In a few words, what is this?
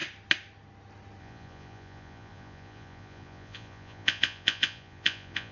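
spoon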